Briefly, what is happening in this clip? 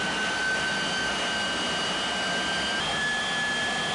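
Rolls-Royce Derwent centrifugal-flow turbojet running.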